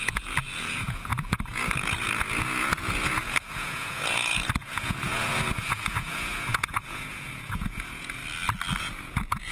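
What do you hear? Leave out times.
Motocross dirt bike engine running hard under a rider, its revs rising and falling through the lap, heard through heavy wind buffeting on an onboard microphone.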